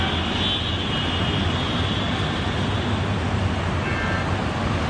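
Diesel locomotive hauling a long passenger express train, running with a steady low engine drone over the rumble of the train.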